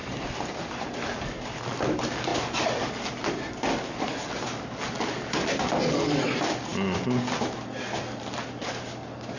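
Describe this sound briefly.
Light-contact martial arts sparring: irregular sharp slaps and thuds of hands striking and blocking and shoes moving on the mats, coming in scattered flurries, with low voices in the room.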